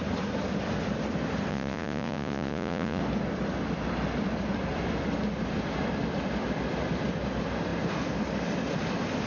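An M62 diesel locomotive's two-stroke V12 engine runs steadily as it hauls wagons slowly past, over the rumble and clatter of wagon wheels on the rails.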